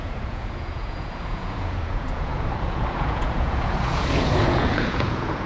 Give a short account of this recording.
"It’s five o’clock with bells on Tuesday in the time of COVID19" Soundwalk, Chapter XLV of Ascolto il tuo cuore, città. I listen to your heart, city, Tuesday April 14th 2020. San Salvario district Turin, walking to Corso Vittorio Emanuele II and back, thirty five days after emergency disposition due to the epidemic of COVID19. Start at 4:51 p.m. end at 5:18 p.m. duration of recording 27’02”, The entire path is associated with a synchronized GPS track recorded in the (kmz, kml, gpx) files downloadable here: